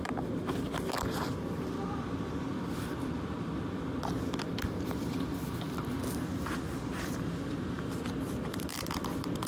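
Handling noise from a covered phone microphone: a few sharp knocks and rubs against the mic, the loudest about a second in and a cluster near the end, over a steady low hum.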